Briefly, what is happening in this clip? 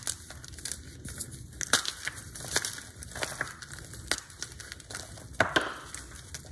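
Hard blocks of Z-Athletic gym chalk crushed and snapped by hand into a pile of powder and fragments: dense, irregular crunching with frequent sharp cracks.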